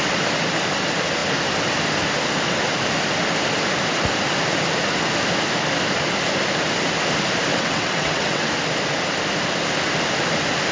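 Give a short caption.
Heavy rain pouring steadily onto bare earth, puddles and foliage, a dense even hiss.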